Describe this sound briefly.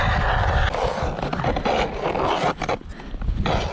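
Wind buffeting the microphone with a steady low rumble and hiss.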